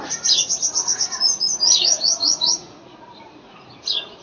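Small birds chirping: a quick run of high chirps lasting about two and a half seconds, then a single chirp near the end.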